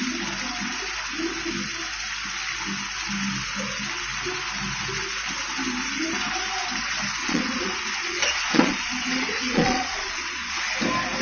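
Chicken pieces sizzling in an iron wok, a steady hiss. In the second half a steel spatula knocks and scrapes against the wok several times as the pieces are stirred.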